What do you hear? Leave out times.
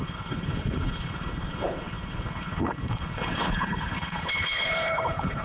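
Motorbike riding at low speed, its engine running under a steady rumble of wind on the microphone.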